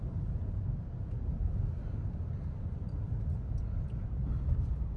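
Steady low rumble of a Kia Sonet's tyres and engine heard from inside the cabin while driving at highway speed.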